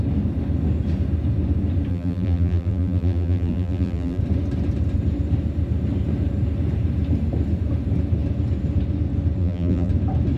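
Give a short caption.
BB 60000 diesel-hydraulic locomotive running steadily under way, its engine a constant low drone heard from the cab.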